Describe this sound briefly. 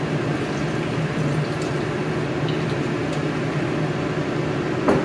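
Water boiling in a wide stir-fry pan on a gas burner: steady bubbling and hiss over a low steady hum.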